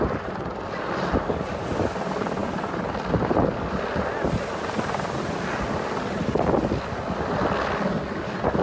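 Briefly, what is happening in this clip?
Helicopter flying overhead, a steady droning rotor and engine sound.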